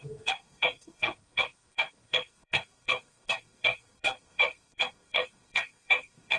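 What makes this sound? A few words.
clock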